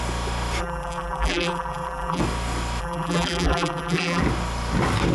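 A claw hammer knocks a plywood panel several times, sharply, to break it free of the plastic composite finish nails pinning it to the CNC spoil board. The knocks come mostly in the second half, over a steady background hum.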